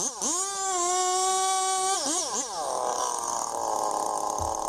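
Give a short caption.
Chainsaw running at high revs, cutting into a large tree trunk, its pitch dipping and recovering again and again.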